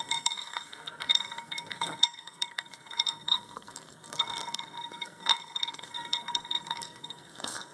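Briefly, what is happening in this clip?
Ice cubes clinking against each other and against the sides of a ceramic water bowl as ferrets nose and paw at them in the water.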